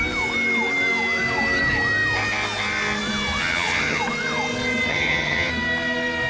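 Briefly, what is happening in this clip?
Fire engine sirens: one long siren tone sliding slowly down in pitch throughout.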